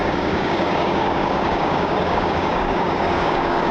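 A heavy semi-trailer truck driving on a road: steady engine and tyre noise with a faint even hum, starting abruptly just as the sound begins.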